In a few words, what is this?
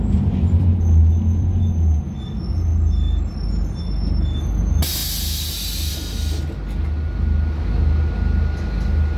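bus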